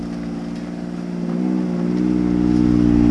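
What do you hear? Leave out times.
An off-road 4x4's engine labours up a dirt trail, its pitch rising and falling with the throttle and growing louder as it comes closer.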